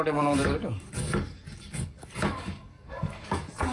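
Large kitchen knife chopping cabbage on a wooden cutting board: a few irregular, sharp knocks of the blade striking the board.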